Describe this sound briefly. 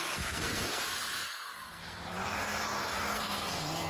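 Turbo-diesel pickup engines at full throttle in a string of short clips. In the first clips the engine note climbs in pitch.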